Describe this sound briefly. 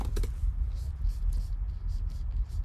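Computer keyboard typing and mouse clicks.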